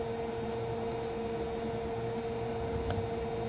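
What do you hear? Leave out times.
A steady hum with a constant mid-pitched whine.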